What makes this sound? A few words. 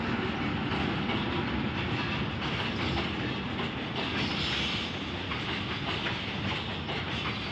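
freight train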